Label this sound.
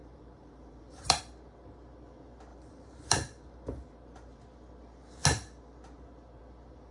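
knife on plate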